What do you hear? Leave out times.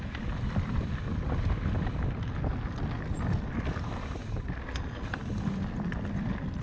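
Wind buffeting a GoPro's microphone while riding a mountain bike down dirt singletrack, over a steady rumble of tyres on the trail with scattered clicks and rattles from the bike.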